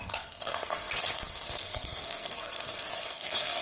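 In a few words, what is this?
frying sausages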